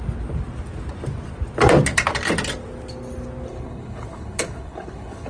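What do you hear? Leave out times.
Hand ratchet wrench clicking in short runs as bolts are worked loose on a pickup truck's bed and taillight mount. Scattered sharp clanks and knocks of metal tools and parts come between the runs.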